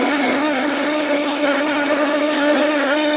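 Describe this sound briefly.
Boat engine running at a steady speed: a loud, even drone with many overtones.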